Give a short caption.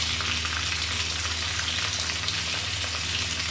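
Coated prawns deep-frying in hot oil in a wok: a steady sizzle and crackle of bubbling oil.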